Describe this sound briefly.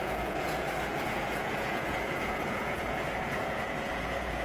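Train running on the rails.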